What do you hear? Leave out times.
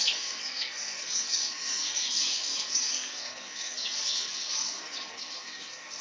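A chorus of many small birds chirping and twittering without pause, dense overlapping short high calls.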